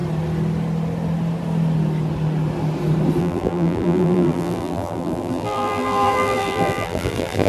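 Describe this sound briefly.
Road traffic: a vehicle's engine hums steadily.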